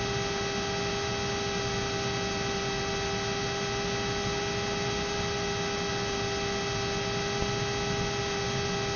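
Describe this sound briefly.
Steady hiss with several constant humming and whining tones: Cirrus SR22 cockpit noise during taxi, carried on the intercom audio feed. It does not change pitch or level throughout.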